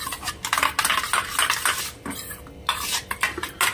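A metal spoon stirring thick curd and spice paste in a stainless steel bowl, scraping and clinking against the bowl's sides in quick, irregular strokes.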